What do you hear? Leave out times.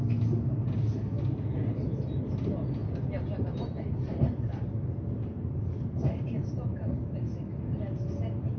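Steady low rumble of a commuter train heard from inside the passenger car as it runs along the track.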